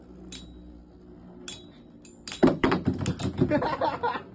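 Metal battle tops spinning in a clear plastic stadium and clacking against each other and the rim. There are a couple of single clicks, then a rapid run of collisions for about two seconds from about halfway in, over a low steady hum.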